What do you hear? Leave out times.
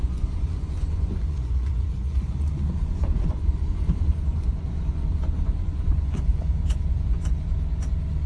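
1967 VW Bus's air-cooled flat-four engine running as the bus drives slowly, a steady low pulsing drone.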